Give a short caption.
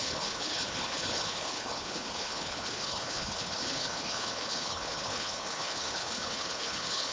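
Eurocopter EC135 P2 helicopter's twin turboshaft engines running on the ground ahead of takeoff: a loud, steady turbine rush and whine.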